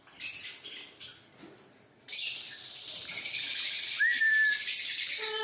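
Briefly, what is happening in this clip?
Many caged lovebirds chattering, a dense, constant high-pitched twittering.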